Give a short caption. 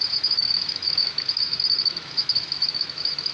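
A steady, high, pulsing insect chorus.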